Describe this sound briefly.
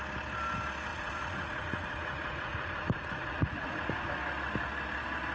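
Forklift running with a steady engine hum while loading a pallet into a pickup truck bed.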